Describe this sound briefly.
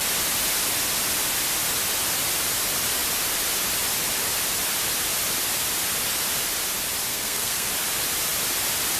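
Television static.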